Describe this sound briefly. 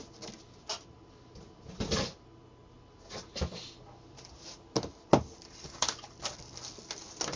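Irregular clicks, knocks and short rustles of trading-card boxes and packaging being handled on a table.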